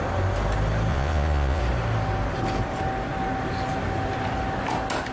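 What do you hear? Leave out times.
Waffle-shop ambience: a steady hum with a constant whine.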